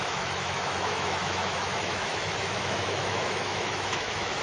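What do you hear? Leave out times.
Steady outdoor rushing noise.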